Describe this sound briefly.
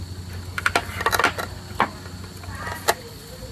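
Irregular metallic clicks and light knocks of a 17 mm spanner working the bolt of a crankcase puller, pressing the crankshaft out of a Yamaha 135LC crankcase.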